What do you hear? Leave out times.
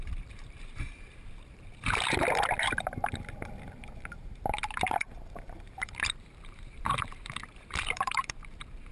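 Sea water splashing and sloshing in irregular loud bursts at the surface.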